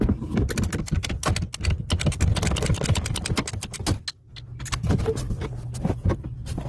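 Ratcheting plastic-pipe cutter clicking rapidly as it is worked through a black ABS drain pipe. The clicks stop briefly about three and a half seconds in, then come back sparser.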